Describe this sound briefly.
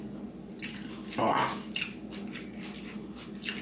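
Fingers squishing and mixing puttu with fish curry on a plate.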